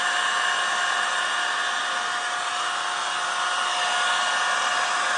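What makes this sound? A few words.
hot-air blower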